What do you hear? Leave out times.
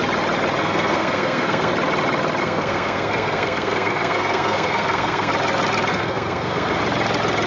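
An engine running steadily, without a break.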